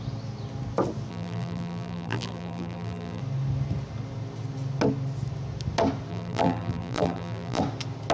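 An axe chopping into a hewn timber beam, cutting across the grain to remove waste from a notch for a joint: one blow about a second in, then a steady run of about nine sharp chops a little under two a second in the second half.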